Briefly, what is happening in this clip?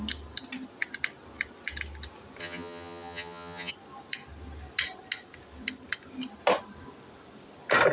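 Small clicks and plastic rattles from handling a toy train engine's plastic chassis while a screwdriver turns its tiny screws.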